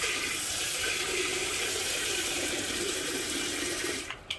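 Handheld bidet sprayer of a Trustmi hot and cold bidet jetting a steady hissing stream of water into the toilet bowl, splashing on the bowl water. It starts suddenly and cuts off about four seconds in.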